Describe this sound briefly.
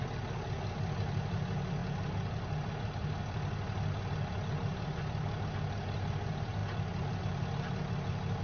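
Large John Deere farm tractor's diesel engine idling steadily.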